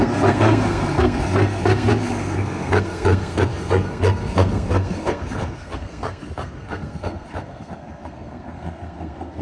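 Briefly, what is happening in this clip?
Heavy diesel dump truck running.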